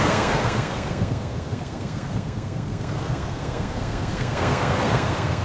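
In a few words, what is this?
wind and waves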